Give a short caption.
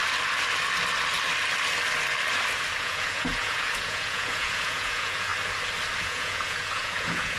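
Croaker fish frying in hot mixed palm and vegetable oil in a pot.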